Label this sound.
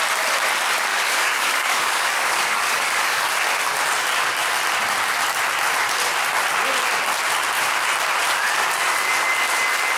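applause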